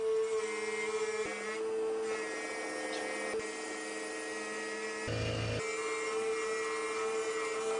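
Bench polishing motor running with a steady whine as metal meat grinder parts are pressed against its spinning buffing wheel, with short rubbing hisses where the metal meets the wheel.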